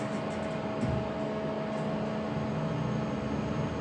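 Kone EcoDisc gearless traction lift car travelling upward: a steady hum with a faint constant whine, and a couple of faint clicks about one and two seconds in.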